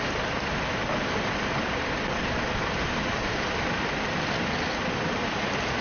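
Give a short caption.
Steady hiss and hum of a C-17 transport aircraft running on the flight line.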